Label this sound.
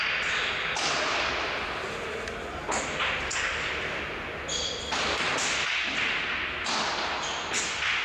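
pelota ball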